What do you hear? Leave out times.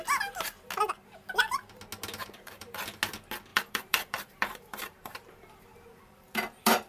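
A stainless steel mixing bowl clattering as chopped herbs are scraped into it from a plastic cutting board: a quick run of sharp clicks and taps.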